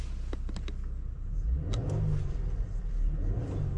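Mercedes GLS450's 3.0-litre twin-turbo V6 running at idle and briefly revved twice, about two seconds in and again near the end. A few light clicks come early.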